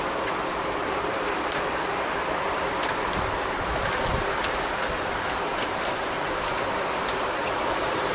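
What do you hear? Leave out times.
Hail and rain falling on lawn, pavement and a porch deck: a steady hiss of rain peppered with sharp ticks of hailstones striking.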